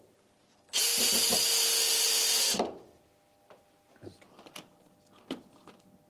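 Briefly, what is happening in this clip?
Cordless drill driving screws into wooden beams.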